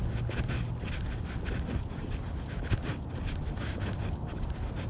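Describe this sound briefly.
Wind and rubbing noise on a body-worn GoPro's microphone during a walk, a steady rumble broken by many small irregular scuffs and a few sharper knocks.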